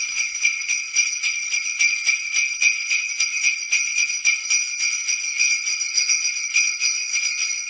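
Sleigh bells shaken in a steady, rapid rhythm, cutting off abruptly near the end.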